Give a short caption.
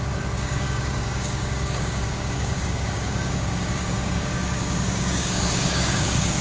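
Concrete pump truck's diesel engine running steadily under load while it pumps concrete up the boom.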